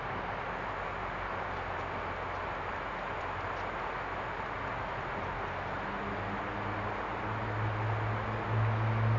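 Steady outdoor background noise, joined about five and a half seconds in by the low, steady drone of an approaching diesel locomotive's engine, growing louder toward the end.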